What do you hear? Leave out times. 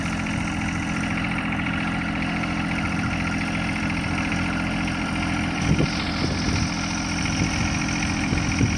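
John Deere sub-compact tractor's diesel engine running steadily at low, even revs while it pulls a planter slowly down a row.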